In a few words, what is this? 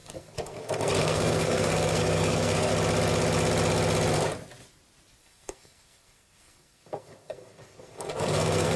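sewing machine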